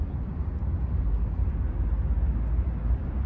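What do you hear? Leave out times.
Outdoor city background: a steady low rumble, with a few faint clicks scattered through it.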